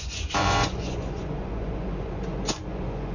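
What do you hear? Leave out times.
Stick welder's electrode arc crackling and hissing steadily, stopping briefly a few times between runs, over a low steady hum.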